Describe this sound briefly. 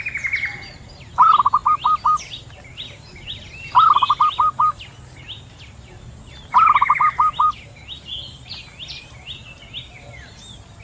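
Zebra doves (perkutut) calling back and forth. Each call opens with a short falling note and runs into a rapid string of staccato coos.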